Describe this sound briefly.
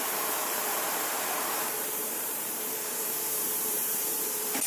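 Thermal Dynamics plasma cutter's arc cutting 20 mm mild steel.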